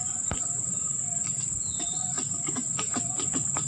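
Steady high-pitched insect drone with a few short bird chirps, and one sharp knock a little under half a second in.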